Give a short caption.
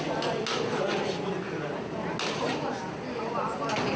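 Metal spatula clinking and scraping against a metal wok as fried noodles are stir-fried.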